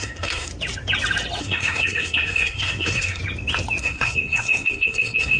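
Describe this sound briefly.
A songbird chirping and trilling in short, repeated high phrases.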